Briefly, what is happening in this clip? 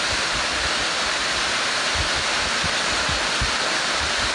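Waterfall spilling in thin streams down a rock face onto rocks and a shallow pool: a steady, even hiss of falling water. Wind buffets the microphone in short low rumbles now and then.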